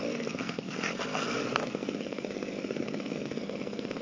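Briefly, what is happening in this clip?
Small model-airplane engine of a radio-control Stearman biplane running steadily with an even-pitched, chainsaw-like buzz.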